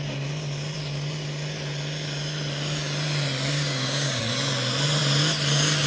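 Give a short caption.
Hot farm pulling tractor's turbocharged diesel engine held at full throttle while dragging the pulling sled, with a high turbo whistle over the steady engine note.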